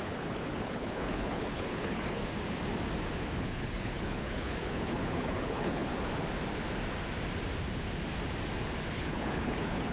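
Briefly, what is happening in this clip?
Steady, loud rush of wind buffeting the microphone over water noise, typical of a boat running along the water.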